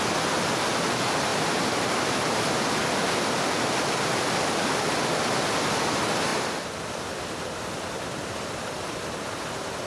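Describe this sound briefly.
Steady rush of a waterfall cascading over rock.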